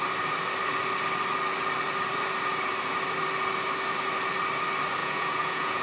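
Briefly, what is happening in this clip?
Electric blower fan of a forge running steadily, an even whirring hiss with a steady hum.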